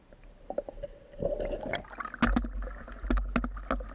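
Water splashing and gurgling around the camera as it is brought up out of a stream, with several sharp, loud splashes in the second half.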